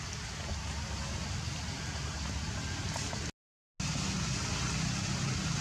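Steady low outdoor rumble with a hiss over it, which cuts out completely for about half a second near the middle and then resumes a little louder.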